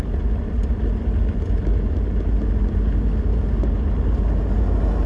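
Steady low rumble of a car driving on a snow-covered highway: tyre and road noise with engine drone.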